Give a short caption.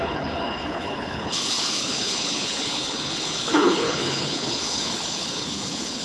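Steady outdoor city background noise with several high, steady whining tones.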